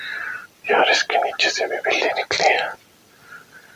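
A man whispering, a short breathy phrase of about two seconds that is unvoiced and soft.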